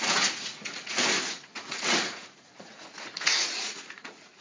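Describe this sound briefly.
Gift wrapping paper being torn and crumpled off a large cardboard TV box, in about five separate tearing bursts.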